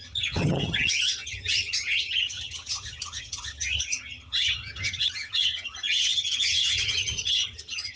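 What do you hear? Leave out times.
Several budgerigars chirping and chattering in a dense, rapid stream of high notes.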